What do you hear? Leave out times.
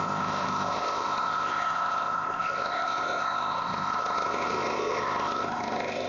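Variable-speed scroll saw running, its reciprocating blade cutting through a hand-fed acrylic sheet with a steady mechanical whine, broken by a few brief dips.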